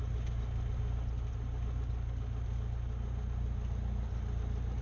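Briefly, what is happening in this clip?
Cessna 172's piston engine and propeller running steadily, heard from inside the cockpit as the plane rolls along the ground: a loud, even, low drone.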